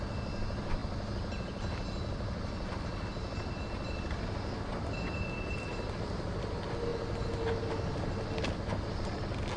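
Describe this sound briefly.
A cardboard box being handled and its plastic wrap picked at: light scrapes and a few small taps over a steady low background rumble.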